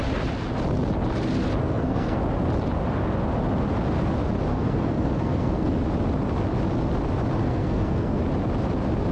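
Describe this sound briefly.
Twin Mercury Racing 300R V8 outboards running at speed on a catamaran performance boat, under heavy wind noise on the microphone and the rush of water off the hull.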